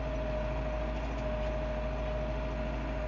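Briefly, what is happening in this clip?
Landini Blizzard 65's Perkins four-cylinder diesel running steadily under load, pulling a fixed-tine harrow, heard from inside the cab.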